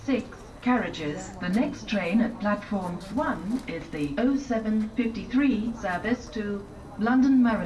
Soundscapes > Urban
A recording at a train station.